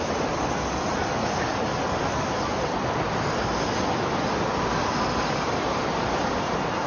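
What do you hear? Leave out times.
Steady background noise of city traffic and trains.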